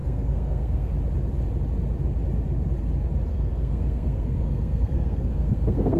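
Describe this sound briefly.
Ferry's engine running with a steady low rumble while under way.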